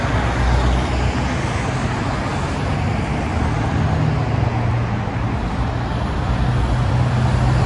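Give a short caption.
Road traffic on a town street: steady engine and tyre noise.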